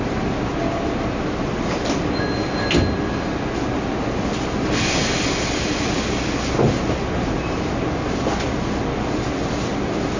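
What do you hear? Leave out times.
Hankyu Kobe Line limited express electric train running on the rails, heard from the front of the train.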